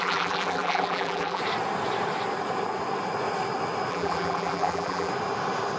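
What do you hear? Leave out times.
Twin kerosene turbine engines of a 1/5.75-scale Skymaster F/A-18 Hornet model jet running steadily, with a high, constant turbine whine over the noise.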